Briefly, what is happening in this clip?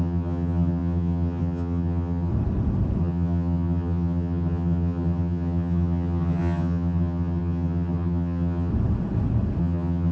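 Steady low engine and tyre noise of a car driving at road speed, heard inside its cabin.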